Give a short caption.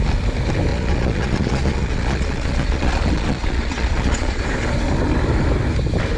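Steady loud wind rush over an action-camera microphone, mixed with the rumble of a YT Jeffsy 29 mountain bike's knobby 29-inch tyres rolling fast over a dirt trail during a descent.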